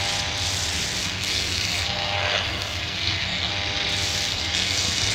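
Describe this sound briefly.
Steady dark ambient drone: a low rumbling hum under a cluster of held tones and a hiss.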